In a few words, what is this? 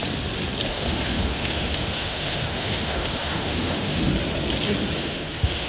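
water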